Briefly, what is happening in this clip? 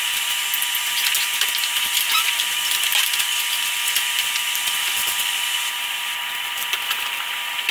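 Scattered light clicks and knocks from a new aluminium car radiator and its fittings being handled, over a steady hiss with a faint high tone.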